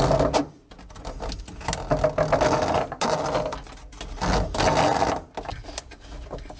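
Plastic washing-machine drain hose scraping and knocking against the plumbing under a sink as it is worked onto the waste connection, in several short bursts with clicks.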